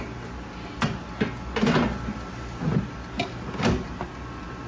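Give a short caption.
Air fryer basket and drawer knocking and clattering as the loaded basket is slid into the air fryer and the drawer is pushed shut: about six sharp knocks over a steady low hum, the last loud one as the drawer closes.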